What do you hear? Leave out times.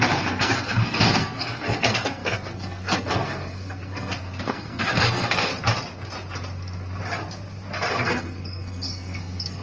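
Komatsu PC210LC crawler excavator's diesel engine running steadily under load, with irregular clanks, knocks and scraping as the bucket digs soil and the machine pushes through brush.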